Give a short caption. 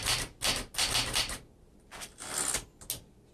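Typing on a 1967 Smith-Corona Corsair manual portable typewriter.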